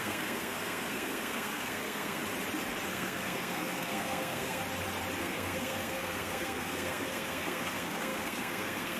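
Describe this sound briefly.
Steady rush of a 15 m waterfall splashing into its pool and fast stream water pouring over rocks close to a binaural microphone.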